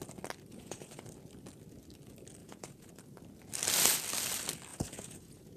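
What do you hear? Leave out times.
Campfire crackling in scattered faint pops.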